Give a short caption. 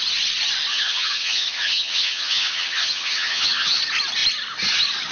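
A flock of blue-headed parrots squawking and chattering while feeding on clay, with many short calls overlapping without a break.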